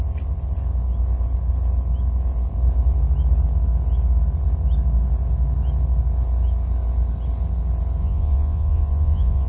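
Steady low rumble, with faint short chirps repeating about every half second.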